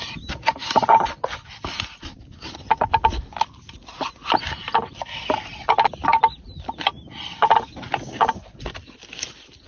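Knife slicing vegetables on a wooden cutting board: a run of sharp, irregular chops, each blade stroke knocking on the board.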